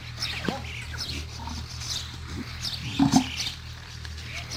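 Small birds chirping repeatedly over a steady low hum, with one louder short call a little past three seconds in.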